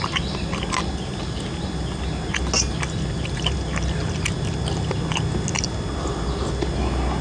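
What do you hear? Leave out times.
Eating by hand from a steel plate: scattered small clicks and taps of fingers and a small steel bowl against the plate while dal is poured over rice and mixed in, with some chewing.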